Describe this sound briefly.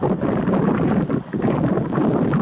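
Strong wind blowing across the camera's microphone: a loud, continuous rumbling rush with a few short lulls.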